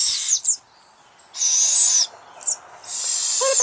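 Young owls giving raspy, hissing begging screeches, about three calls each under a second long with short gaps between. The owlets are hungry, not yet fed their breakfast.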